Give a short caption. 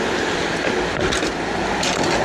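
Steady city street traffic noise heard while riding a bicycle.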